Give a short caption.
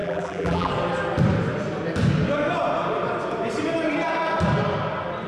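A basketball bouncing on a wooden gym floor, with sharp repeated thuds that echo in a large hall, over men's voices calling on court.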